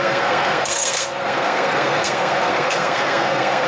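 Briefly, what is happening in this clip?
Cincinnati No. 2 milling machine running steadily, its three-phase motor driven from a VFD, with a gear hum carrying several steady tones.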